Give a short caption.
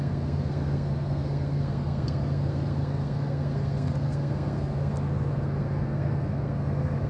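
Steady engine and road drone heard from inside a vehicle cabin at highway speed, with a constant low hum under it.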